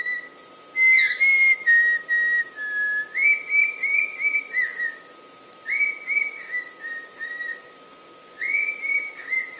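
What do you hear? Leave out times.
Cockatiel warbling and whistling: a long run of short chattering notes in phrases, with a few sweeping up-and-down whistles. A faint steady tone hums underneath.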